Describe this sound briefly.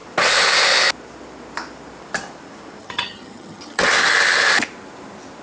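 Two short bursts of whirring from a Wonderchef manual pull-cord chopper, its blades spinning through garlic cloves and green chilli.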